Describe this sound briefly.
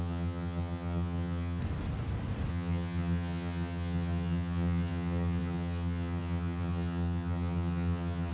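City street ambience: a steady low rumble of traffic.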